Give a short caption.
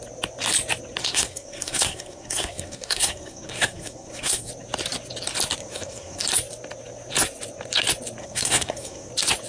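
Fingers pushing set slime pieces out of a silicone mold and squeezing glossy slime.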